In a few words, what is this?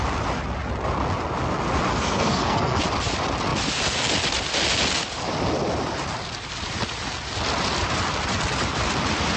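road noise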